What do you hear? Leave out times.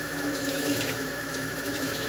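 Kitchen faucet running into the sink as dishes are rinsed.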